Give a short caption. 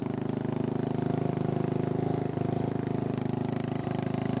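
Riding lawn mower engine running steadily as the mower drives through shallow water, its front wheels splashing.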